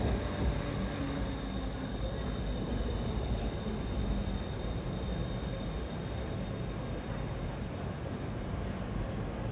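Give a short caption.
BTS Skytrain electric metro train pulling into an elevated station platform and coming to a stop. The trains give a steady rumble with a few steady whining tones over it.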